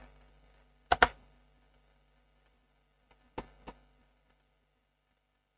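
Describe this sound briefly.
A few short, sharp clicks from working a computer.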